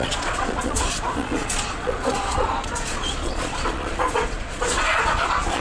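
Chickens clucking with short, scattered calls.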